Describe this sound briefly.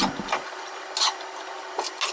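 Rice paddle mixing cooked rice in a pot.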